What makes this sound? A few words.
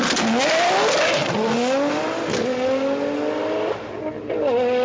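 race car engine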